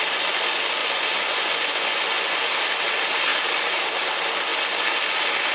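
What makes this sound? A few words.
gas torch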